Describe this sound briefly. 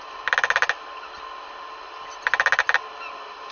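A hammer striking soldered jump rings on a steel anvil, flattening them into ovals.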